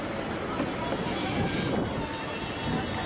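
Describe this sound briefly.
Busy outdoor bustle with voices around a food stall.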